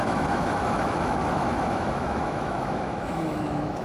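Carico Nutri-Tech air purifier's fan running at a high speed setting, a steady rush of air that eases off slightly near the end.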